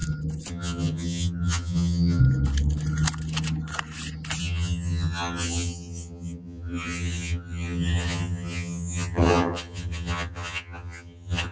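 Paper shipping label being peeled off a pickup truck's window glass: irregular crackling and rustling as the sheet comes away from the glass and is handled.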